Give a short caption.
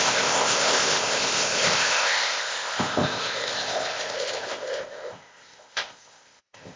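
Handheld jigsaw cutting across a thin wooden strip, with a steady motor whine and a rasping blade.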